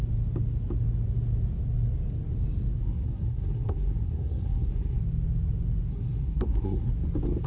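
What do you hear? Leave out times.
Steady low rumble picked up on a fishing kayak, with scattered light clicks and knocks of gear on the hull.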